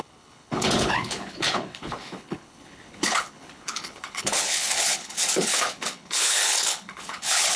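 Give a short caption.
Plastic toy blasters being handled and sorted through: a string of irregular plastic clicks, clacks and rattles.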